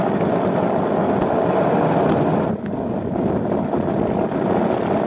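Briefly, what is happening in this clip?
Steel iceboat runner sliding over ice.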